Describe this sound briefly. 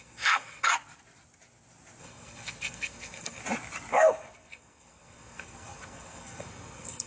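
A small terrier barking in short, sharp bursts in several clusters.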